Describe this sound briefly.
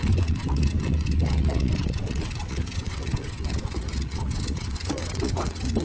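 Small outboard motor idling on the boat, a steady low rumble.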